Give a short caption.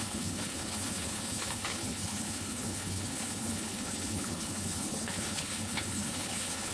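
Chopped shallots, garlic and chilies sizzling in hot oil in a stainless steel wok over high heat, stirred with a wooden spatula that gives scattered light knocks and scrapes against the pan.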